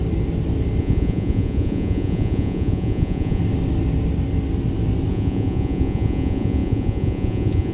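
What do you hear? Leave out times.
Steady in-cabin noise of a Boeing 747-400 Combi climbing after takeoff: the deep rumble of its General Electric turbofans and the rush of air along the fuselage, with a steady hum underneath. A few faint clicks come through here and there.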